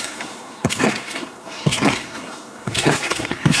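Trampoline bouncing: a person's feet landing on the springy mat, giving a sharp thump about once a second, five times.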